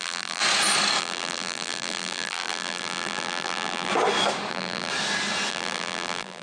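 Angle grinder grinding steel, cutting off a tack-welded bridge plug on a pipe joint, with two sharp hammer knocks about two and a half and four seconds in. The grinding stops about four and a half seconds in.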